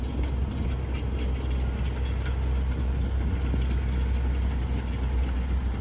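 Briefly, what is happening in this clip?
Mobile rock crushers and heavy diesel machinery running with a steady deep rumble.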